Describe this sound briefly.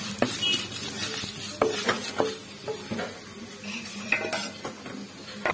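Whole spices (fennel, peppercorns, cumin, cinnamon, cardamom) sizzling softly in hot oil in a kadai, being sautéed for a masala. A spatula stirs them, scraping and tapping against the pan several times.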